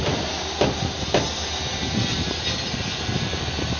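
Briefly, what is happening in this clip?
Railway passenger coach rolling slowly through an automatic coach washing plant: a steady rumble of wheels on track with a few scattered clanks, mixed with the hiss and whirr of the plant's water spray and rotating wash brushes.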